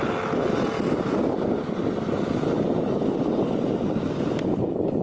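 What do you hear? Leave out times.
Paramotor, the backpack propeller engine of a powered paraglider, droning as it flies in low.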